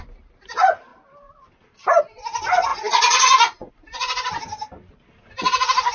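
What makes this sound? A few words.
goat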